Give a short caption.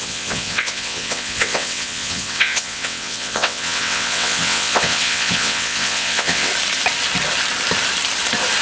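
Taro cakes stir-fried with minced pork, carrot and wood ear mushroom in a nonstick wok: a steady sizzle of hot oil, with a wooden spatula knocking and scraping against the pan.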